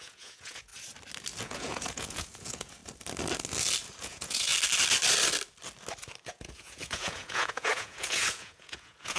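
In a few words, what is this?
Velcro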